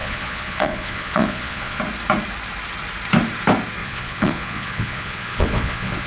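Tomato sauce of onion and canned whole tomatoes sizzling in a frying pan, with a wooden spatula stirring it and knocking and scraping against the pan about ten times.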